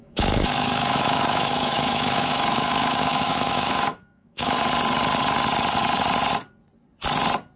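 Air-powered impact tool hammering at a snapped bolt on a snowmobile ski mount: two long runs, then three short bursts. The bolt probably doesn't budge.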